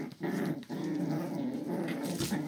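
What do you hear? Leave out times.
32-day-old Shiba Inu puppies growling at each other as they play-fight, a near-continuous run of small rough growls broken by short pauses.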